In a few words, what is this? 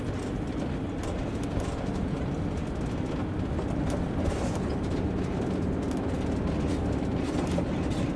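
motorhome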